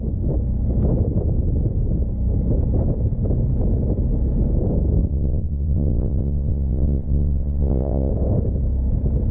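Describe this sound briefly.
BMW R 1250 GS Adventure's boxer-twin engine running steadily while the bike is ridden, heard from the rider's position.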